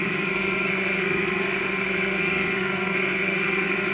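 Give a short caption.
Old 10-gallon air compressor running steadily, its electric motor driving a single-cylinder piston pump with a constant hum.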